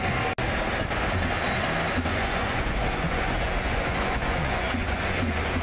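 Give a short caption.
Steady engine and tyre noise inside a vehicle travelling at highway speed.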